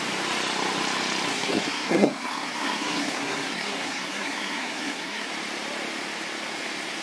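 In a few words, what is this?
engine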